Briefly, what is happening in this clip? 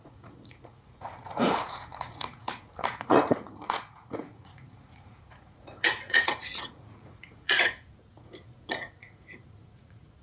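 Close-up chewing and crunching of mouthfuls of rice and crisp fresh lettuce, in irregular bursts with short pauses, with the odd light tick of spoon and fork on a ceramic plate.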